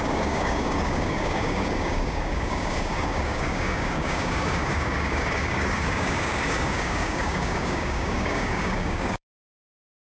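Manifest freight train's boxcars and covered hoppers rolling past close by: a loud, steady rumble of steel wheels on rail that cuts off suddenly near the end.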